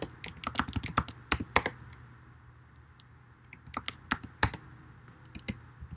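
Computer keyboard typing: a quick run of keystrokes, a pause of about two seconds, then a second short run and a few last single keystrokes.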